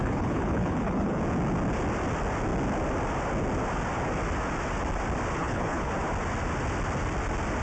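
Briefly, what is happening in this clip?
Loud, steady rush of wind on a helmet-mounted camera microphone while riding a Husqvarna SMS 630 supermoto at road speed, with the bike's engine and road noise blended in. The badly set microphone is overdriven, so it all comes out as a flat, distorted roar.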